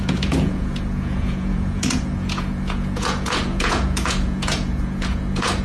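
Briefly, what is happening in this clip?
A cat scratching and raking granular litter in a plastic litter box to bury its droppings: rapid gritty clicks and scrapes that come in bursts with short pauses between them.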